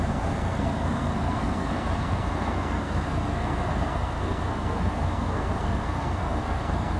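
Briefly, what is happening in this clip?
ChME3 diesel shunting locomotive's six-cylinder diesel engine running under load as it hauls a train, a deep steady throb with wheel-on-rail noise, growing louder as it approaches.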